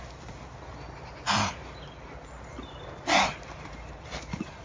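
A Paint stallion snorting twice, each a short, loud blow of air through the nostrils, nearly two seconds apart.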